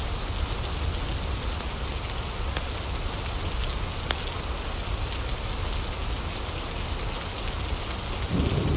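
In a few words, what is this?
rain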